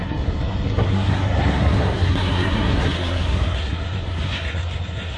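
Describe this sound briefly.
A BNSF double-stack intermodal freight train passing close, its wheels clattering over the rails. Diesel locomotive engines drone low as the locomotives go by.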